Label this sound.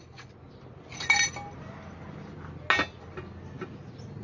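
arc welder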